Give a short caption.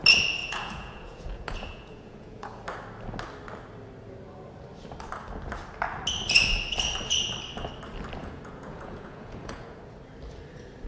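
Table tennis rallies: the ball clicks sharply off the rackets and the table in quick runs of hits, with pauses between points. Short high squeaks, typical of players' shoes on the court floor, come in among the hits.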